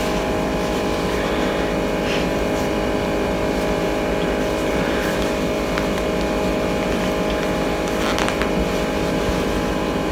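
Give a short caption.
A steady machine hum made of several held tones that never change.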